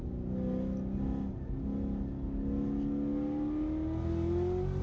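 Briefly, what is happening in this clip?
Supercharged 6.2-litre V8 of a 2018 Chevrolet Camaro ZL1 1LE, heard inside the cabin during a hard track lap.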